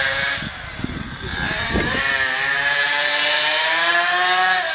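Radio-controlled buggy's motor running at high speed, its pitch climbing about two seconds in, holding, then falling away near the end. A few low knocks come in the first two seconds.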